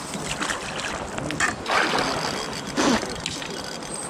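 A few short splashes of water, then a single sharp click.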